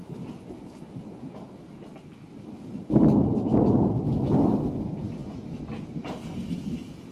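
Thunder: a sudden loud clap about three seconds in, rolling on as a deep rumble that fades away over the next few seconds.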